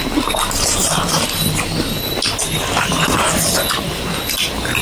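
People chewing food close to the microphone, with irregular wet mouth clicks and smacks.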